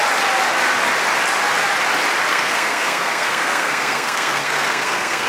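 A concert audience applauding steadily.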